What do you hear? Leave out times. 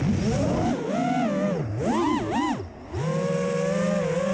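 FPV quadcopter's four DYS 2600kV brushless motors and propellers whining from on board, the pitch rising and falling with throttle.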